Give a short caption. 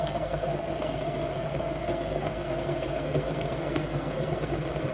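Keurig 2.0 coffee brewer finishing a brew: coffee running into a mug.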